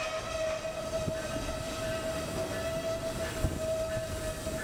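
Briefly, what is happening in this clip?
Retired Budd R32 subway cars being towed slowly past on street track, wheels rumbling and clattering on the rails.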